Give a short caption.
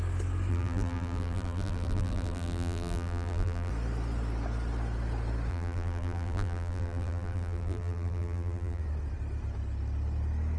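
ATV engine running under way on a trail.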